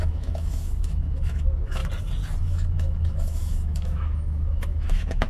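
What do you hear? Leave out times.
Heavy glossy pages of a large photobook being turned by hand: a series of short papery swishes and rustles, over a steady low hum.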